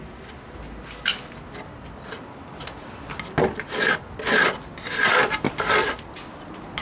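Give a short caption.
Pencil scratching marking lines onto an old rough wooden floorboard, in a series of short quick strokes in two bouts, with a single sharp tap before them.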